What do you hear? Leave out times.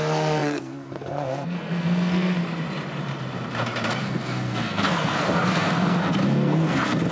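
Subaru Impreza WRX STI rally car's turbocharged flat-four engine at full throttle through the gears, its pitch repeatedly rising and dropping at each gear change, in several short passes cut together.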